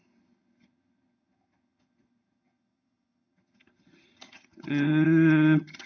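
Mostly quiet, with a faint steady hum and a few soft ticks of cards being handled. About four and a half seconds in, a man's voice holds one steady hummed note for about a second.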